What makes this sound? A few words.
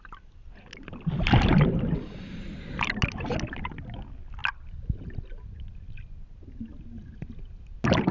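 air bubbles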